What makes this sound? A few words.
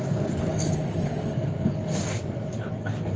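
tram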